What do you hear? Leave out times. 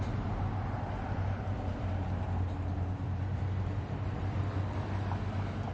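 Street traffic: cars passing and a city bus running at the curb, with a steady low engine rumble.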